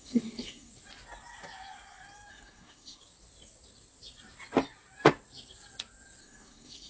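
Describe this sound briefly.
Mahjong tiles clicking as they are drawn from the wall and set down on the table: scattered single sharp clacks, about a dozen.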